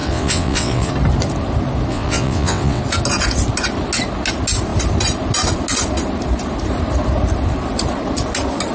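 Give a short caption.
Metal spoon clinking and scraping against a plate as fried rice is scooped up and eaten, in irregular sharp clinks, several in quick succession at times.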